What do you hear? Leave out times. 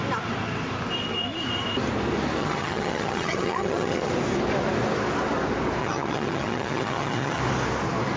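Street noise: road traffic running steadily, with people's voices talking indistinctly throughout.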